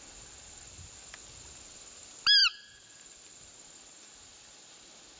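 A hand-held roe deer call sounded once about two seconds in: a single short squeak that rises and falls in pitch, imitating a roe doe to lure a buck. A steady high hiss of insects runs underneath.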